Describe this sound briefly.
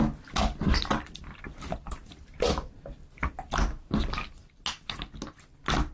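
Clear slime being squeezed, stretched and folded by hand, giving irregular sharp wet pops and clicks in clusters with short pauses between them.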